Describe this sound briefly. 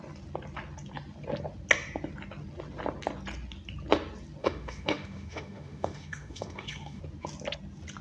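Close-miked eating sounds: a man chewing mouthfuls of rice and egg curry that he eats by hand.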